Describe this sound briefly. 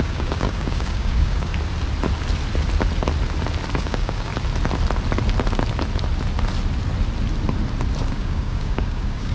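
Rain pattering steadily on leaves and ground.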